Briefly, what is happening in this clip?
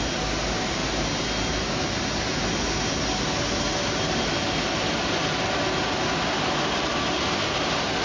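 Jet engines of a taxiing Boeing 777 running at low thrust close by, a loud, steady rush.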